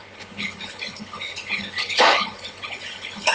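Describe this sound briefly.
Thick tomato chutney simmering in a kadhai over a gas flame.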